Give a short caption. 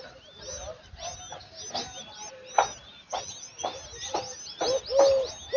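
Common babbler nestlings begging.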